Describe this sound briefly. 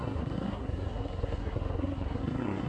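Yamaha YZ450F's four-stroke single-cylinder engine heard from on board while riding. The revs rise and fall constantly with the throttle.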